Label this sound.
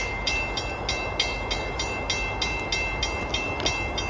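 railroad bell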